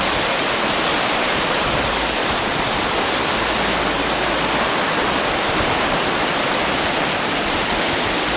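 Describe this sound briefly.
Fast-flowing mountain creek: a steady rush of white water over rocks, holding a constant level throughout.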